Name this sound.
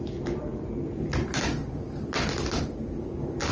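plastic wrapping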